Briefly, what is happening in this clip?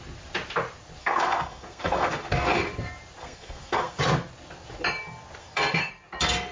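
Cast iron skillets clanking against the grates of a gas stove as they are set down and shifted into place.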